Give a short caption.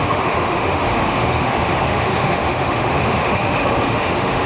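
Off-road 4x4 SUV engines running steadily, one of them close by.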